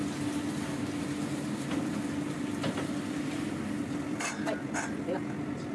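Vegetables sizzling in a frying pan as they are stir-fried, with the spatula scraping and knocking against the pan several times in the second half. A steady low hum runs underneath.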